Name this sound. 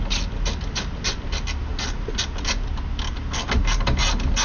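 ratchet wrench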